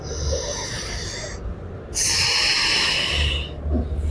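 A woman's heavy breathing close on a body mic, straining through a set of prone dumbbell hamstring curls: two long breaths, the second, about two seconds in, the louder.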